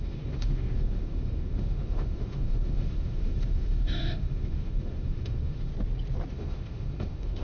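Steady low rumble of a car driving on a wet road, heard from inside the cabin, with a short horn beep about halfway through.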